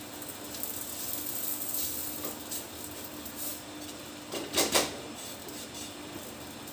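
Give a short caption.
Kitchen pots and utensils being handled: light knocks.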